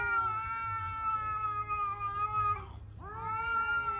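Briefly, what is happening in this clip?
Domestic cat yowling at another cat face to face: a short cry.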